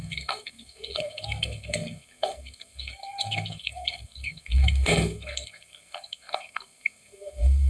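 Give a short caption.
Cat chewing fried fish close up: irregular wet crunches and sharp clicks of teeth on fish, mixed with dull low thumps.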